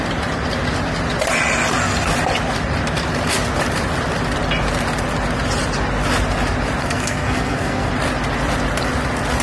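Steady machine hum from a vertical hydraulic textile baler, with a handful of sharp clicks and clacks about one to two seconds in, as plastic strap is handled around the pressed bale.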